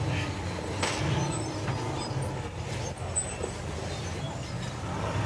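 Engines of off-road race buggies crawling up a boulder section, revving in repeated surges under load. A sharp knock comes about a second in.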